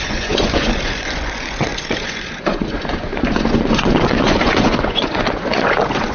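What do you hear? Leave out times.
Riding noise from a bike.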